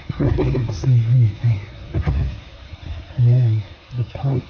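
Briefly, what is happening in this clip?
A man's voice speaking in short phrases that the recogniser did not catch.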